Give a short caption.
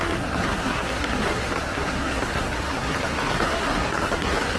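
Steady rain falling.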